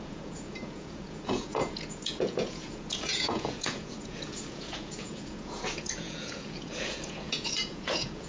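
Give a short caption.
Forks and cutlery clinking and scraping on plates and dishes at a meal.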